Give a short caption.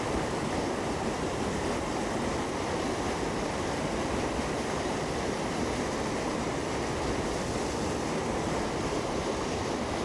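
Loud, steady rush of water pouring over a small waterfall into a fast-moving current.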